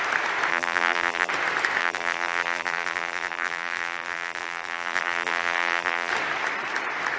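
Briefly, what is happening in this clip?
Audience applause.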